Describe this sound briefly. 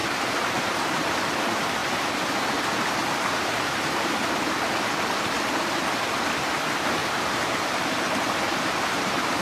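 Small cascade of water splashing over rocks in a forest creek, a steady even rush.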